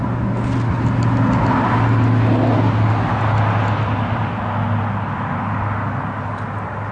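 A vehicle passing on a road: the tyre and engine noise swells to a peak about two and a half seconds in, then slowly fades. A steady low hum runs underneath.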